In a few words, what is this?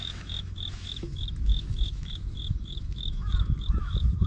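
insect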